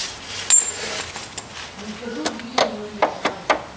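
Metal parts and tools knocking together as a crankshaft pulley bolt and pulley are handled. There is a single sharp metallic clink with a brief ring about half a second in, then a quick run of lighter clicks and taps in the second half.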